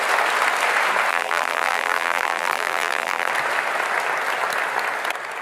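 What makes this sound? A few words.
audience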